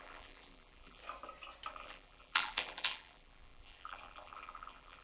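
Bathroom sink tap running and water splashing and dripping into the basin as a toothbrush is rinsed, with one short louder splash about two and a half seconds in.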